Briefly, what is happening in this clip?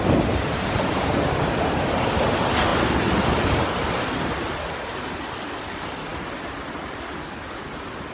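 Sea waves breaking and washing over rocks, swelling and ebbing in surges, with wind buffeting the microphone.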